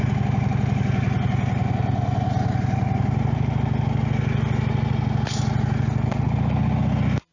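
Harley-Davidson Road King's V-twin engine running steadily at low speed, a low, evenly pulsing note. It cuts off abruptly about seven seconds in, and a short burst of engine sound comes back just before the end.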